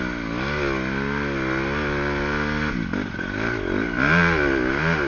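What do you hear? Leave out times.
Dirt bike engine heard from on board, revving up and down again and again as the throttle opens and closes through the turns.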